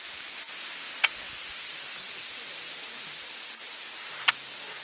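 Steady outdoor hiss, broken by two sharp clicks about three seconds apart.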